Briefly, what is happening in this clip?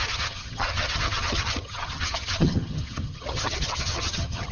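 Rapid rattling, scraping and splashing of a fish trap and water being handled in a small boat.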